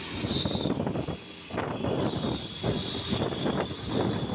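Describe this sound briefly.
Exhaust of a Daihatsu Gran Max pickup fitted with a homemade 'suos' whistle tip, giving a jet-like whistle over the engine's pulsing exhaust note. The whistle rises and falls in pitch several times as the engine is revved.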